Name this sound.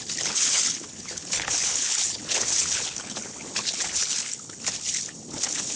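water lapping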